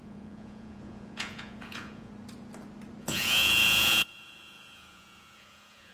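Hitachi electric drill on a bench drilling rig running with a steady hum and a few light clicks. About three seconds in, the bit cuts into a small metal part for about a second, loud and screechy. Afterwards a high whine slowly sinks in pitch and fades.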